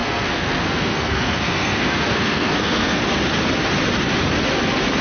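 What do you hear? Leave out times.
Ocean surf breaking on a beach, a steady, even rushing hiss, mixed with wind buffeting the phone microphone.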